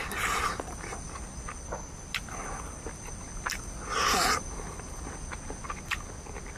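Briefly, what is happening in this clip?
A person eating chicken and rice, with quiet chewing and biting, scattered sharp clicks and a few louder, longer mouth noises.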